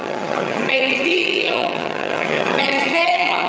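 Speech only: a woman giving a speech in Greek into a podium microphone.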